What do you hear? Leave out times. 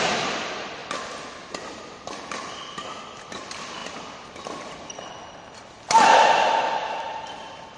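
Badminton rally: racket strings hitting a shuttlecock in a fast exchange of sharp cracks, each echoing in a large hall.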